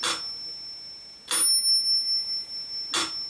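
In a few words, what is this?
metronome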